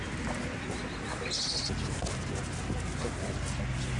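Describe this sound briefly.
A football being kicked and knocked about on a lawn.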